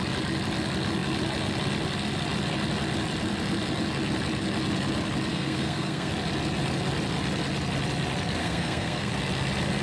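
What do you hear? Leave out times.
Farm-stock pulling tractor's engine running steadily at an even pitch, with no revving.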